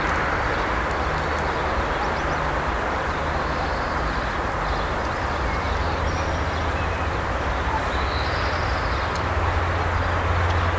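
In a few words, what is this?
diesel train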